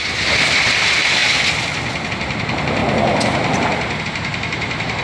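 Diesel engine of a truck pulling a semi-trailer tipper runs steadily with a knocking clatter while the trailer's bed is held raised after tipping its load. A louder rushing hiss sits over it for the first second and a half.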